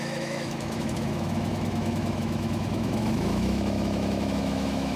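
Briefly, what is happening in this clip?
Predator 9500 inverter generator being electric-started.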